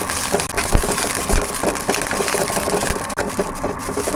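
Wooden spatula stirring and scraping moringa leaves sautéing in ghee in an aluminium kadai: a continual run of small scrapes and clicks, with two sharper knocks of the spatula against the pan about one and one and a half seconds in.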